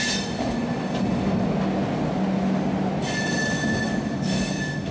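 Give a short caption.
LHB passenger coaches rolling slowly past, their wheels squealing against the rails.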